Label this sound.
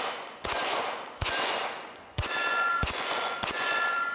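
pistol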